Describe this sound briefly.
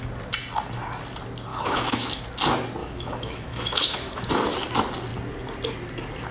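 Close-miked wet slurping and chewing of wide oily flat noodle sheets, in irregular bursts of loud slurps and mouth smacks.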